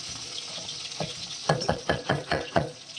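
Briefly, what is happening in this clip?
Washed, still-damp rice and cumin seeds sizzling in hot ghee in an aluminium pressure cooker, stirred and scraped with a spoon against the pot.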